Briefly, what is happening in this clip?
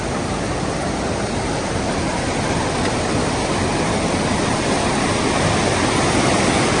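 Fast mountain stream of glacial-lake meltwater rushing and splashing over rocks, a steady, dense rush of water.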